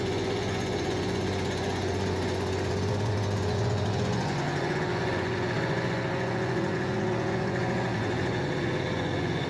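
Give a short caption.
Victa two-stroke lawnmower engine, running on a clone Mikuni carburetor, holding a steady speed.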